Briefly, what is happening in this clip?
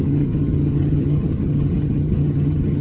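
Inside the cabin of a Boeing 737-700 on its descent to land: the CFM56-7B jet engines and the airflow make a steady, loud low rumble, with a faint constant hum over it.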